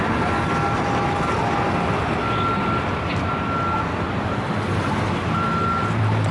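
Vehicle reversing alarm beeping repeatedly at one steady pitch, roughly once a second, over a steady background hum.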